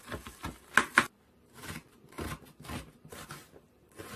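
Kitchen knife cutting through a peeled onion onto a plastic cutting board: a series of short slicing strokes, each ending in a knock of the blade on the board, the two sharpest close together about a second in.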